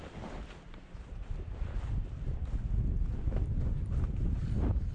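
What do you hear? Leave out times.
Wind buffeting a camera microphone while skiing downhill: a steady low rumble. Several short scrapes of ski edges on snow cut through it as the skier turns.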